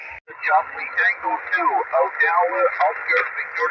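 Single-sideband voice from a distant amateur station coming through a Yaesu FT-817 receiver's speaker on the 20-metre band: narrow, tinny and unintelligible, over steady receiver hiss. The sound briefly drops out about half a second in.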